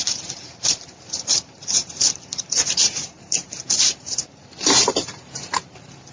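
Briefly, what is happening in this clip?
Disposable plastic glove crinkling and rustling as a hand presses and spreads cooked glutinous rice over a nori sheet on a bamboo rolling mat.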